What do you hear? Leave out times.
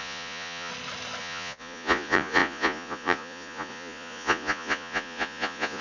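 Cleaver chopping watermelon flesh into small cubes on a wooden chopping board.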